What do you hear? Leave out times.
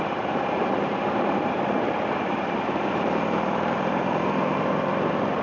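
Buell XB9SX motorcycle's air-cooled V-twin engine running while riding, heard from a handlebar-mounted camera.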